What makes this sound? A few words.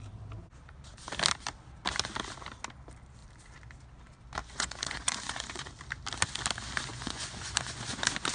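plastic bag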